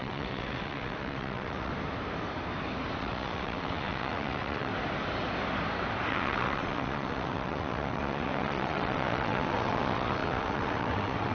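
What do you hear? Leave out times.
Steady city traffic noise by the waterfront.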